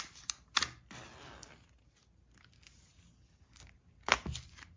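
Hands handling a cardboard product box: a quick run of light taps and clicks, a short rustle, then a couple of soft knocks near the end.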